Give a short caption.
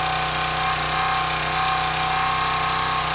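Hydraulic log splitter's engine running steadily.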